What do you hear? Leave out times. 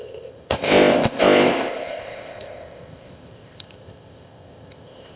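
Shotgun shots fired at driven pheasants overhead.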